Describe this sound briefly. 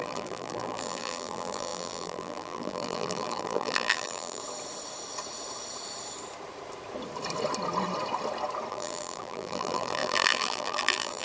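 Scuba diver's regulator heard underwater.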